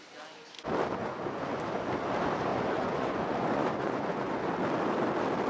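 Wind buffeting the microphone: a loud, steady rushing rumble that starts abruptly about half a second in. Before it, faint indoor voices.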